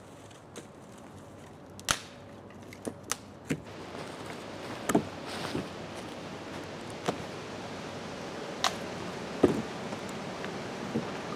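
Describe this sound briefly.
Dry deadfall logs knocking against each other as they are set crosswise onto a log seat frame: a dozen or so sharp, irregular wooden knocks and clunks.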